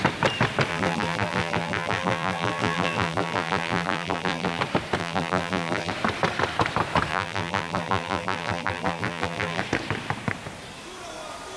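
Hooves of a Colombian paso horse striking the arena floor in the rapid, even beat of the trocha colombiana gait, about six sharp beats a second, fading and stopping near the end as the horse moves away.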